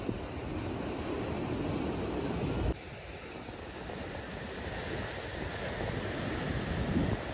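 Sea surf washing against a boulder seawall, with wind rumbling on the microphone. The noise drops suddenly about two and a half seconds in.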